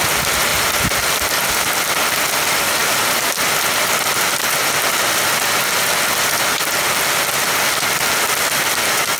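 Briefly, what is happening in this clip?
Steady rain falling: an even hiss with scattered sharp ticks of drops striking near surfaces.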